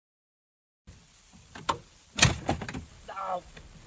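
After about a second of silence, a few knocks and one loud clunk about two and a half seconds in, then a brief voice.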